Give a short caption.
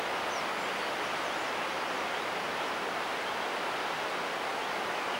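Steady outdoor background hiss: an even rushing noise that does not change, with no distinct events standing out.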